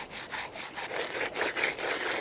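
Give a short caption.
A fresh fish being scrubbed with salt by hand against a rock.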